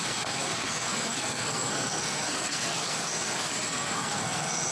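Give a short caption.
Forest ambience.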